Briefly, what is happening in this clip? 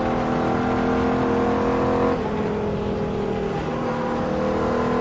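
Royal Enfield Continental GT 650's parallel-twin engine running at road speed.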